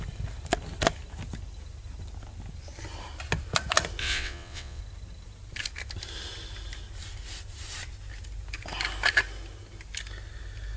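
Handling noise from a plastic telephone handset and its coiled cord: scattered light clicks and rattles in three small clusters, about a second in, around four seconds and near nine seconds, over a low steady rumble.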